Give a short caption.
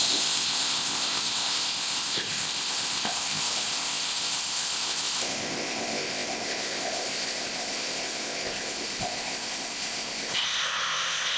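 Steam locomotive No. 6046, a USATC S160 2-8-0, standing and blowing off steam.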